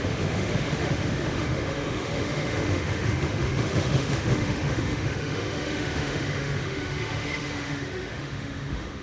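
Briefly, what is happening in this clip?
Freight wagons rolling past on steel rails.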